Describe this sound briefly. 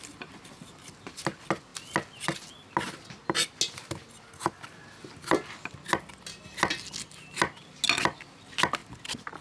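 Cleaver chopping vegetables on a thick round wooden chopping board.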